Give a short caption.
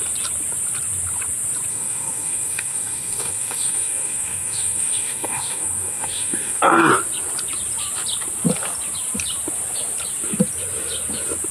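Close mouth sounds of a man eating spicy instant noodles by hand.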